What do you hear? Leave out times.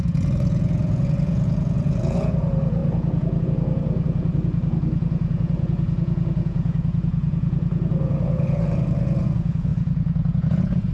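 ATV engine running steadily under way.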